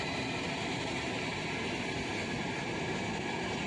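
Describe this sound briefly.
Freight train of loaded car-carrier wagons rolling past.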